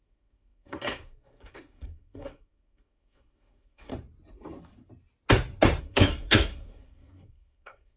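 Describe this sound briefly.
Hammer knocking on the wooden sides of an old light box to knock apart its brad-nailed trim, in several clusters of strikes and wooden thuds.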